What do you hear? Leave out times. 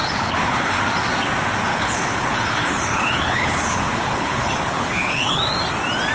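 Wild birds calling in a winter dawn chorus.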